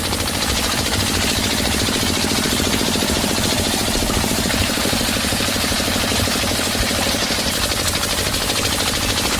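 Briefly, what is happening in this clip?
Small motor of a miniature belt-driven water pump running steadily with a rapid, even knocking rattle, with water pouring from the pump's pipe into a shallow pit.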